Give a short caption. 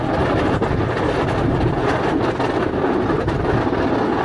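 Snow plow truck driving through snow, with steady engine and tyre noise, wind on the microphone, and frequent irregular knocks.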